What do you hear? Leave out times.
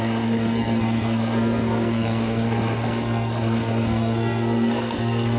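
A motor running steadily with an even, unchanging low hum.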